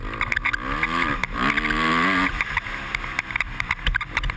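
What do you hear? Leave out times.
2013 Honda CRF250R's single-cylinder four-stroke engine revving up and down again and again as the bike is ridden hard over a motocross track, heard from a helmet-mounted camera with steady wind noise.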